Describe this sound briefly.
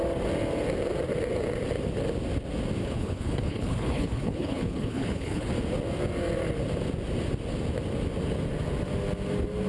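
Race car's engine pulling hard on track, its note climbing steadily and dropping back at each upshift.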